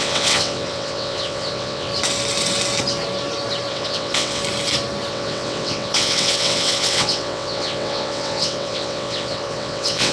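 Electric arc welding on steel fence bars: several bursts of arc crackle, each about a second long, with a few sharp clicks between them.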